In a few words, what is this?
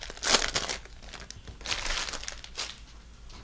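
foil wrapper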